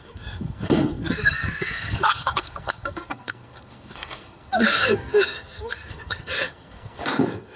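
Brief laughter and murmured voices of a few men, with a sharp crack of a golf club striking a ball about seven seconds in.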